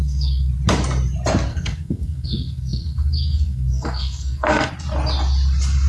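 Knocks and clunks as the steel squirrel-cage rotor of a three-phase induction motor is handled and stood upright on a wooden bench, the loudest a little before the end. A steady low hum runs underneath, and short high bird-like chirps repeat in the background.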